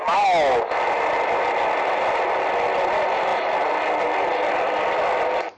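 CB radio speaker putting out a loud, steady rush of static with faint steady tones, which cuts off suddenly near the end as the incoming signal drops.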